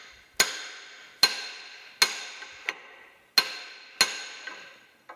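Hammer blows on a brass drift rod driving a pressed-in bronze bushing out of its pivot bore: five sharp, ringing metallic strikes, each fading away, with a pause in the middle and a few lighter taps near the end. The bushing is moving under the blows.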